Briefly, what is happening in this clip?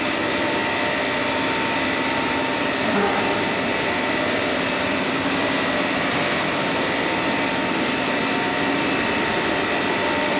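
Steady machine noise, a loud even whir with a constant high hum running through it, unchanging throughout.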